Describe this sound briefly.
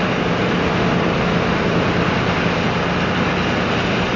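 A ship's diesel engine running with a steady low drone under an even hiss of wash and air.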